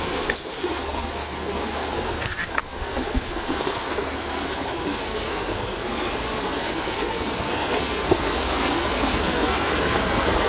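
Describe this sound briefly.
Fast stream water rushing steadily in an even, loud wash, briefly dipping a few times.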